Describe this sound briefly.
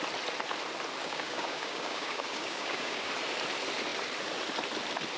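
Fat-tire electric bike rolling fast downhill on a rough dirt and gravel trail. Its 4-inch tyres make a steady rushing noise on the ground.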